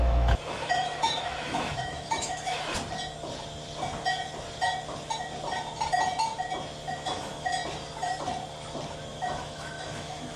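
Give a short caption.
Dairy barn sounds: scattered metallic clanks and short pitched clinks around cows in a tie-stall barn.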